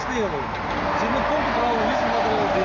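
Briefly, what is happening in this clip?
Men's voices talking over a steady background of road traffic noise.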